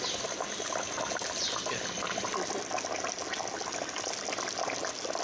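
Thick mutton curry boiling in a wide pot, a steady run of small irregular bubbling pops.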